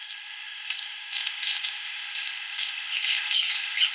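Kitchen knife slicing through a store-bought angel food cake on a plastic cutting board: a run of short, scratchy strokes, several a second.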